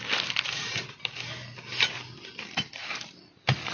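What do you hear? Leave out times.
Dry grass stalks and leaf litter rustling and crackling as a gloved hand clears the ground.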